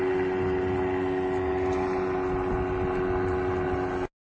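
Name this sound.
motor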